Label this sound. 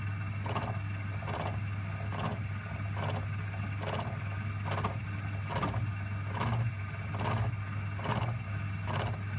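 milling machine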